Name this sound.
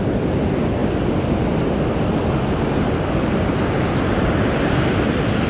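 ocean surf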